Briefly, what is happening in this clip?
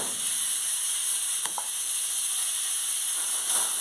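Steady sizzling hiss from a pan on the stove, with scattered knocks and clinks of kitchen utensils and dishes being handled.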